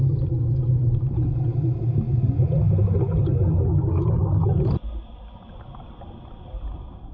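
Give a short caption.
Underwater noise picked up close to a snorkeler's head.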